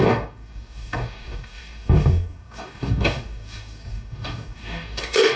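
Wooden kitchen cupboard doors being opened and shut: a few sharp knocks, the loudest just after the start, others about two and five seconds in.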